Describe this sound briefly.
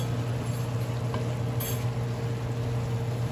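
Pork, chicken and Chinese sweet sausage sizzling as they saute in a pan, over a steady low hum.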